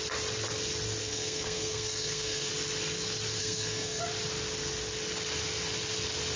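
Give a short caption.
Bata fish frying in butter and oil in a shallow pan: a steady sizzle. A few sharp clicks come as a spatula turns the fish against the pan. A steady faint hum runs underneath.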